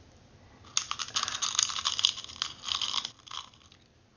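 Crisp crunching as a salted zebra tarantula is bitten in half and chewed. It is a run of crackly crunches lasting about two seconds, starting about a second in, with a few fainter crunches after.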